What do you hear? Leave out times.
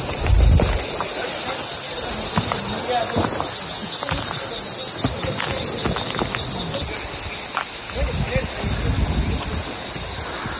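Insects chirring steadily at a high pitch.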